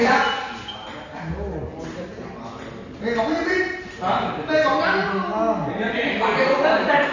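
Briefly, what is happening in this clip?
Table tennis balls being struck in a doubles rally.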